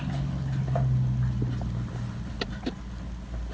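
Doberman making a low, steady grumble close to the microphone that swells about half a second in, with two sharp clicks a little before the end.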